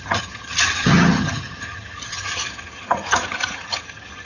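Wooden spoon stirring frozen berries in a stainless steel saucepan: scattered light clicks and knocks of spoon and berries against the pot, with a brief louder rush of noise about a second in.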